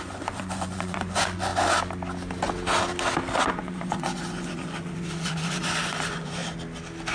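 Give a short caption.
Trading cards being slid out and handled by hand.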